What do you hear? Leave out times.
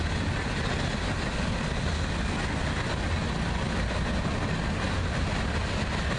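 Freight train of covered hopper cars rolling past, steel wheels on rail making a steady, deep rumble.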